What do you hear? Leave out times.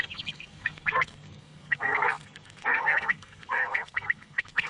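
Common quail calling over and over.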